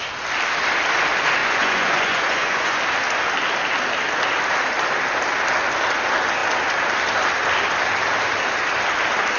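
Audience applauding, breaking out suddenly and reaching full strength within about half a second, then holding steady.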